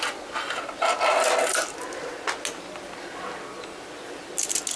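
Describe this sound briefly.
Scattered light clicks and short scrapes of hard objects handled close to the microphone, likely metal sticks against the viewing glass.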